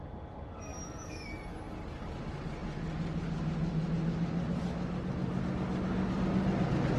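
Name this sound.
freight train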